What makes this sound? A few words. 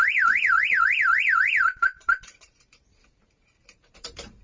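car alarm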